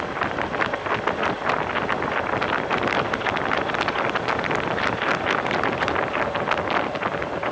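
Wind buffeting the microphone of a camera on a moving motorcycle: a steady rush with rapid flutter that drowns out the engine and road noise.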